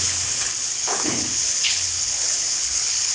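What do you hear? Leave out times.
Shredded cabbage, carrots and green bell pepper sizzling steadily as they stir-fry in oil in a nonstick pan, with a spoon stirring through them.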